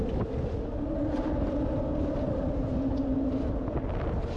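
Steady engine drone, a low hum that drifts a little in pitch, over wind rumbling on the microphone.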